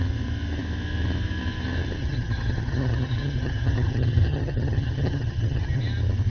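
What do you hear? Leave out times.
Lamborghini Gallardo's V10 engine heard from inside the cabin at speed on track, its pitch rising and falling as it pulls through the gears, over steady road and wind noise.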